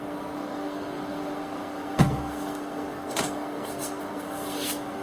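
Steady low electrical hum with a few scattered knocks and clicks from handling things. The loudest is a dull thump about two seconds in.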